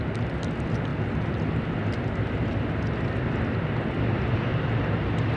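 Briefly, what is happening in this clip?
Low diesel engine hum of an inland cargo ship passing on the river, growing steadily louder as it comes closer, over a steady background rumble that includes the distant container freight train.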